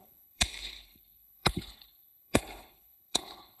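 A hand striking a hard surface four times, sharp knocks about a second apart, each dying away quickly.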